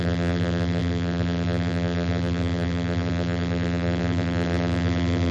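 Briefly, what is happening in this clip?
Honda CB500X's parallel-twin engine running steadily while riding, over wind and road noise.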